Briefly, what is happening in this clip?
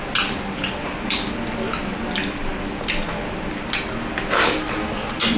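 Close-up eating sounds of a person eating boiled chicken feet and rice by hand: wet chewing, lip smacks and many sharp little clicks throughout, over a faint low hum.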